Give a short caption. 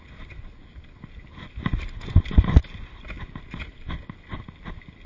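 Mountain bike rattling and knocking as it rides over a bumpy dirt trail.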